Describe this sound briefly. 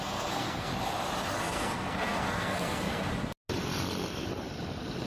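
Wind buffeting the camera microphone over a steady low rumble.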